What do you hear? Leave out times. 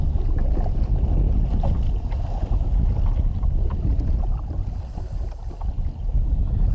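Wind buffeting an action-camera microphone over choppy sea, a loud steady low rumble, with water slapping against a jet ski's hull.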